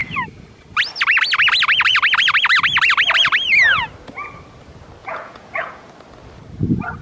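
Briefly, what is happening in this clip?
A squeaky dog toy squeezed over and over.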